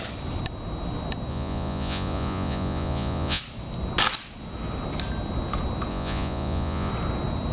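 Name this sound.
rifle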